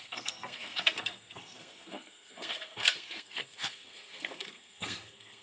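Irregular metallic clicks and knocks from hand work on a truck gearbox resting on a chained transmission jack.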